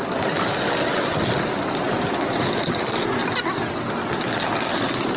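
Wheeled suitcases rolling over a concrete walkway, a steady rumble with a few light clicks.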